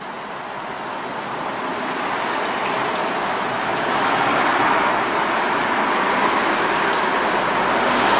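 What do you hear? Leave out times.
Ambient machine noise inside a takeaway shop, in several spliced clips.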